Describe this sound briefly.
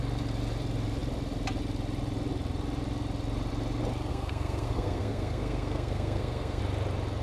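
Motorcycle engine running at low, steady revs while the bike rides slowly over a rough dirt and rock track, heard from the rider's helmet.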